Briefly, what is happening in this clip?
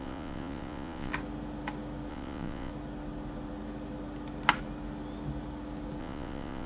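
A few sharp clicks of a computer mouse and keyboard over a steady low hum.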